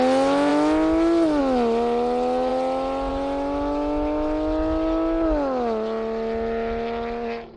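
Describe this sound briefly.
Porsche 996.2's 3.6-litre flat-six with an aftermarket Kreissieg exhaust, very loud. It is revved in quick blips while stationary, with sharp pops between the blips. After a short lull it pulls away and rises in pitch through two upshifts.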